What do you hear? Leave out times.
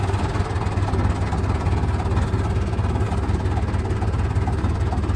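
David Brown 990 tractor's diesel engine running steadily.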